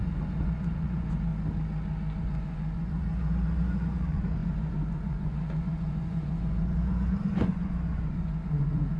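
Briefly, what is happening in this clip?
Pickup truck engine running steadily at low revs, pulling under load with a garden shed dragged behind it on chains and swelling a little now and then.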